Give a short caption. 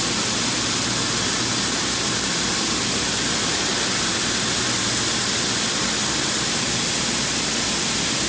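A bank of VMek Element optical color sorters running soybeans at full rate: a steady, loud, dense hiss and patter of beans streaming down the chutes, with the sorters' compressed-air ejectors blowing out defective beans. A low machine hum runs underneath.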